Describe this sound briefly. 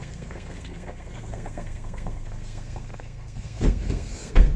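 Gas burner running steadily under a tank of molten paraffin wax, with scattered small crackles from the hot wax bubbling around the dipped wooden hive box.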